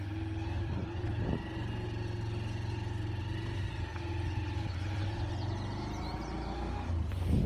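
A motor vehicle's engine running at a steady, even pitch. About seven and a half seconds in it gives way to rough rumbling from wind and handling noise on the microphone.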